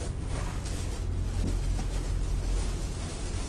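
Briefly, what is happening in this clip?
Cloth and plastic bags being handled and rustled close to the microphone in irregular brushes, over a steady low rumble.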